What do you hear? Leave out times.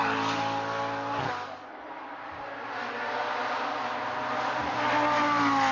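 GT race car engine at high revs, accelerating hard uphill past the listener.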